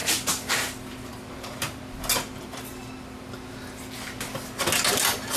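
A few short metallic clicks and scrapes as a screw is worked out of a VCR's sheet-metal top cover. About four and a half seconds in comes a longer run of metal clatter and scraping as the steel cover is lifted off the VCR chassis.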